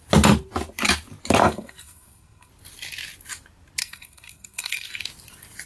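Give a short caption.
A copper-wound electric motor from a hedge trimmer being taken apart with hand tools: scattered sharp metal clicks and knocks, a dozen or so, with a few short scraping noises in between.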